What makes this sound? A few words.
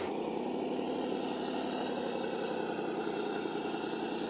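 RC sound module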